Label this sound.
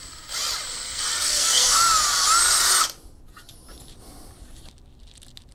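drill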